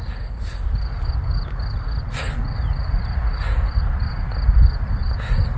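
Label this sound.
cricket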